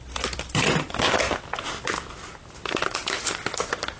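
Silvery plastic packaging bag crinkling and rustling as it is handled and pulled open, in two crackly bursts, about a second in and again around three seconds in.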